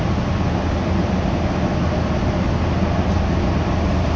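Steady rumble of a Meitetsu Kowa Line electric commuter train heard from inside the carriage as it moves slowly off from a station.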